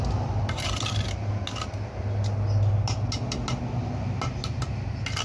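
Steel trowel scraping and spreading cement mortar on hollow ceramic bricks, with several sharp clicks of the trowel against the brick about three to five seconds in, over a steady low hum.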